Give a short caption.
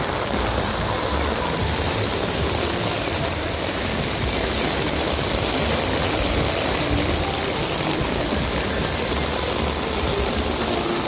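Steady rain falling, an even hiss of water on hard surfaces, with a low rumble that comes and goes underneath.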